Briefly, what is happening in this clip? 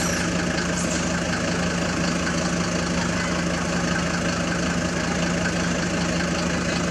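Steady low motor hum with an even, unchanging drone.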